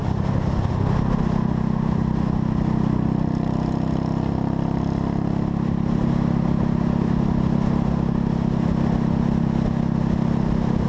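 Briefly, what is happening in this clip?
Buell Blast's single-cylinder motorcycle engine running steadily under way, on a freshly re-jetted carburetor.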